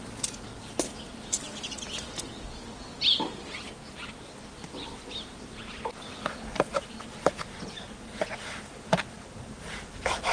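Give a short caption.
Birds chirping throughout.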